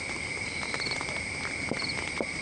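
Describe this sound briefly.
A nighttime insect chorus: a steady high trill.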